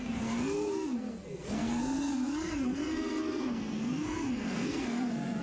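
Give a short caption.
FPV racing quadcopter's brushless motors and propellers whining, the pitch rising and falling with each throttle change.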